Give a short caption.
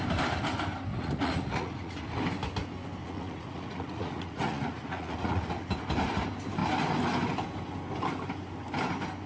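Epiroc (Atlas Copco) MM1500 hydraulic rock breaker on an excavator boom hammering into quarry rock in a rapid, continuous run of blows.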